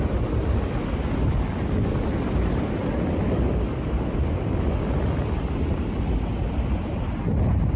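Surf washing up the beach, with wind rumbling on the microphone; the rumble grows louder near the end.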